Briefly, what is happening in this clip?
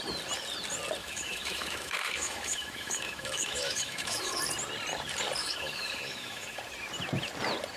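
Bush ambience: many small bird chirps over a steady high buzzing trill.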